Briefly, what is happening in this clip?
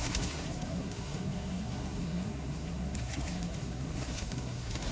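Steady engine drone and road noise inside the cabin of a moving car.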